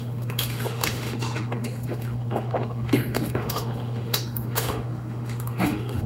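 A person chewing food with many faint, short mouth clicks and smacks, over a steady low hum.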